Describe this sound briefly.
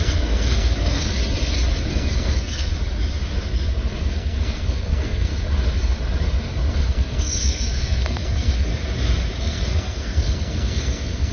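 Freight cars of a CSX manifest train rolling past, a steady low rumble of steel wheels on rail.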